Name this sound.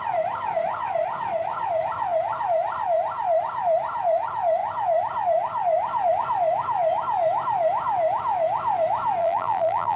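ambulance siren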